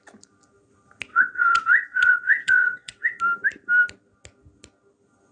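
A run of about eight short whistled notes over about three seconds, most starting with a quick upward flick and then held level, mixed with sharp clicks and taps.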